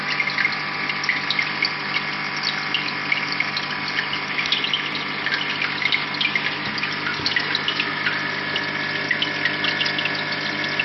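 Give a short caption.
Reef aquarium's water circulation running: a steady pump hum under trickling, splashing water, with frequent small ticks.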